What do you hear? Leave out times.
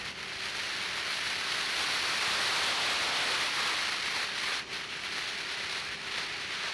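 Heavy wind rush over a motorcycle-mounted microphone while riding at road speed.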